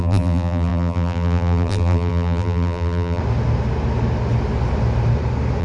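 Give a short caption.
Steady low hum of a running machine, with a few light metal clicks as a brass hose fitting is handled and threaded onto a nitrogen cylinder valve.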